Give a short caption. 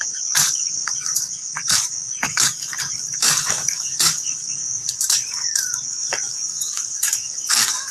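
Insects chirring steadily in a high band, over a dozen or so sharp snaps and crackles of cassava stalks and leaves as the plants are broken and pulled up.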